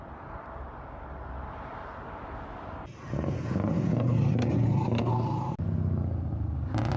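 Distant dual-carriageway traffic with trucks passing, then a truck's diesel engine running loud and deep close by. About seven seconds in, a short sharp burst of hiss.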